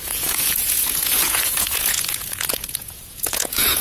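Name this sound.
rustling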